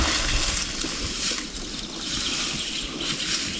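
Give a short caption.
Footsteps crunching through dry brush and fallen branches on a forest floor.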